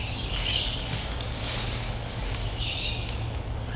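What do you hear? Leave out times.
Songbirds singing short, repeated phrases over a steady low rumble, with a few brief rustles in dry leaf litter.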